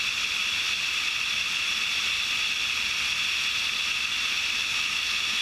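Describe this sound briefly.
Steady, loud rush of airflow and engine noise from a light aircraft in level flight, picked up by a camera mounted on the wing.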